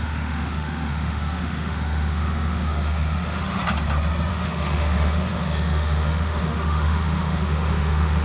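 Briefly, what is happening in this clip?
A John Deere 310E backhoe's four-cylinder diesel engine throttling up and down as it works.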